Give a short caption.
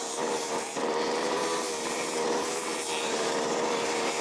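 Small two-stroke petrol engines of 1/5-scale radio-controlled off-road buggies buzzing at high revs as several cars race, one steady high drone with others wavering around it.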